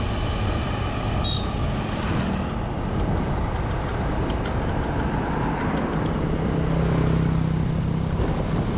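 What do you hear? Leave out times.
Road traffic noise heard while travelling along a paved road.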